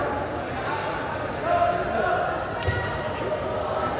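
Arena hall ambience with faint, indistinct voices, and a dull thud about three seconds in from the athlete's foot landing or stamping on the competition carpet.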